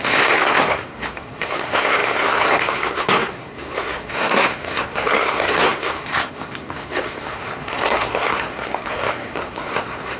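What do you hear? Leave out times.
Gift wrapping paper crinkling and tearing in irregular bursts as a Jack Russell terrier puppy bites and pulls at a wrapped present.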